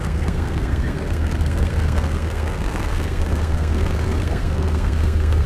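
Rain falling on an open umbrella over a steady low rumble. The sound cuts off suddenly near the end.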